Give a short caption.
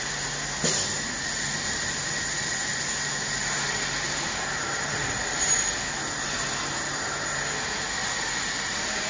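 Stainless steel keg washer-filler machine running: a steady hiss over a low hum.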